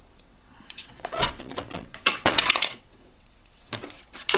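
Metal guide rods of a Lansky knife sharpener being pulled out of the tight clips of their plastic case, clinking against each other and scraping on the plastic in a few short bursts.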